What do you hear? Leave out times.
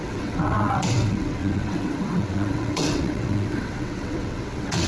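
Muffin batter being scooped by gloved hand into paper cups on a metal baking tray.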